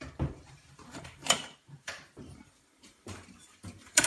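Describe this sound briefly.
Scattered knocks and rattles of tools and objects being shifted on a workbench.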